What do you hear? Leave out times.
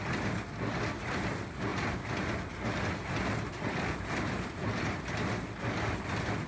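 New Holland small square baler running while baling hay.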